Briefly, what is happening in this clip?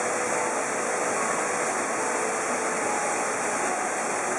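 Water pouring steadily over a mill's sluice weir and splashing into the pool below.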